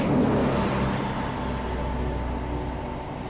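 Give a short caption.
A motor vehicle's engine running steadily.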